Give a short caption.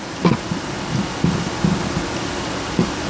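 A few short clicks and taps from a stainless steel revolver being handled.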